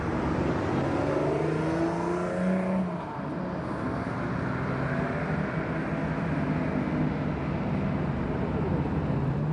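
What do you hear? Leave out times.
Lotus Exige's supercharged V6 revving and accelerating hard, its pitch rising through the gears.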